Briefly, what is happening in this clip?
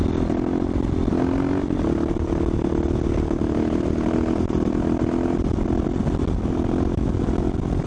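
Motorcycle engine held at a steady throttle through a long wheelie.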